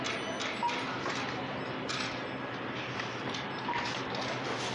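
Ambience inside a large retail store: a steady background hum with scattered clicks and clatter, and two short beeps, one about a second in and one near four seconds.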